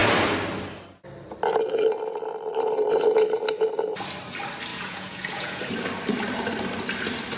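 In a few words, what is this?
water pouring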